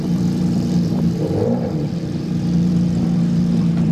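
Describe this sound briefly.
Ferrari Enzo's V12 with a Boden Autohaus titanium exhaust idling steadily, with several short blips of the throttle.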